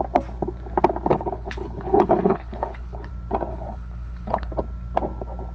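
Plastic clicks and knocks from a ring light being handled, its back cover pushed back into place: a quick cluster in the first two and a half seconds, then a few scattered taps. Under them runs a steady low hum and a faint steady high tone.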